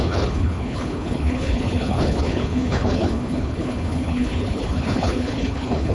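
Freight train of autorack cars rolling past at close range: a steady rumble of steel wheels on rail, with scattered clacks and a faint steady tone underneath.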